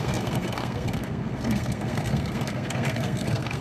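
Soda fountain ice dispenser running with a mechanical hum while ice cubes clatter into a paper cup. Near the end, soda starts pouring from a fountain spout over the ice.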